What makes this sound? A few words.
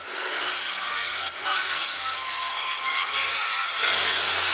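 angle grinder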